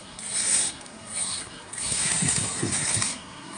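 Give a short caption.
Whine of a radio-controlled model hydraulic excavator's electric pump and track motors, rising and falling in pitch as it drives and works.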